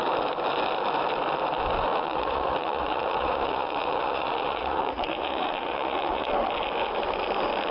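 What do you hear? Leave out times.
Skateboard wheels rolling fast on asphalt: a steady rolling noise with a few faint clicks from the road surface.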